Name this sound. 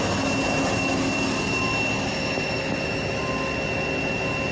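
lathe spindle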